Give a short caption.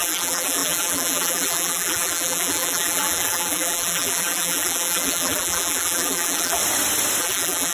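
Steady rushing and splashing of churning water in round plastic fish-rearing tubs full of grouper fingerlings.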